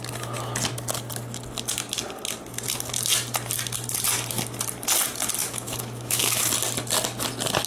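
Foil wrapper of a Pokémon booster pack crinkling and crackling as it is handled and torn open, busiest and loudest in the last few seconds.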